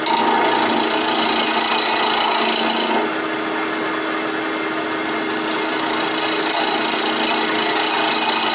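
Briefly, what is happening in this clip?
Wood lathe motor running steadily at raised speed with an off-centre multi-axis spindle blank.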